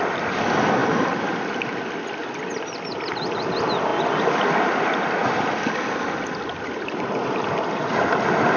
stream on the gravel of the current in the sea, White Sea, Russia - stream on the gravel of the current in the sea
Stream on the gravel of the current in the sea.
Ручей по гальке текущий в море, в лесу поет птица.